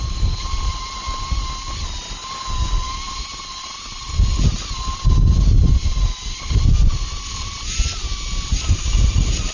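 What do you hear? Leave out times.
Angle grinder running and grinding the steel of a railroad-track anvil: a steady high whine over a hiss, its pitch wavering slightly as the disc is pressed on the rail. A few louder low thumps come through.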